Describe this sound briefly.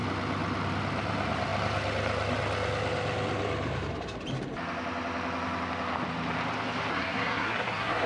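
GMC Sierra Denali pickup carrying a slide-in camper, engine running steadily as it drives slowly over a dirt and gravel track.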